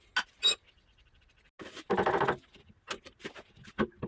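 Socket ratchet clicking as bolts are undone on the milling machine's head: a couple of sharp metal clicks, then a half-second run of rapid ratchet clicks about two seconds in, followed by scattered light ticks.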